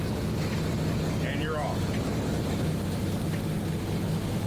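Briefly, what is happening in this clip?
1963 Chevrolet Impala's engine idling steadily as the car creeps slowly forward.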